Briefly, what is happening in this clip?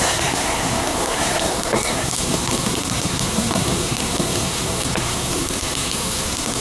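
Wood campfire crackling, sharp pops and snaps coming irregularly over a steady hiss of burning.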